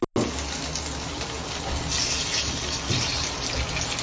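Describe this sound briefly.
Syrniki (cottage-cheese pancakes) sizzling in oil in a non-stick frying pan: a quiet, steady frying crackle.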